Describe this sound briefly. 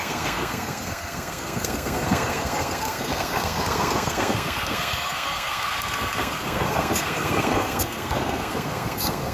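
John Deere tractor's diesel engine running steadily under load, pulling a mounted reversible plough through the soil.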